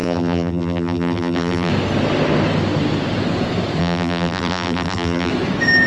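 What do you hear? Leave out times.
Street ambience with steady traffic noise from passing cars.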